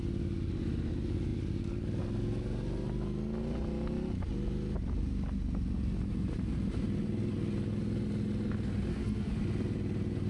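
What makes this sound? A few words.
motorcycle engine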